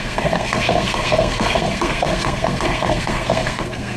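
A spatula stirring a reducing citrus butter-sugar syrup in a metal skillet, with short regular strokes several times a second and light clicks of the spatula against the pan.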